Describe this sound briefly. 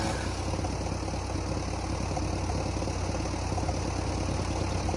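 Vintage half-track tractor engine idling steadily.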